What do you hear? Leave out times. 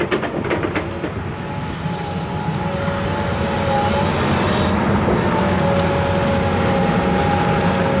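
Komatsu hydraulic excavator working a ditch: the diesel engine runs steadily under load with a high hydraulic whine that shifts in pitch as the boom and bucket move.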